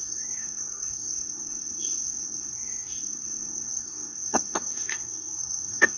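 Steady high-pitched insect chorus, with a few faint bird chirps. Near the end, dry leaves crackle in a quick run of sharp clicks.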